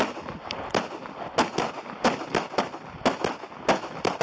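Semi-automatic pistol fire: a rapid string of about a dozen shots, two to three a second at uneven spacing, with some fainter shots mixed in among the louder ones.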